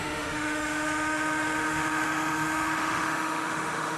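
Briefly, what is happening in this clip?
Radio-controlled scale model helicopter's engine and rotor running.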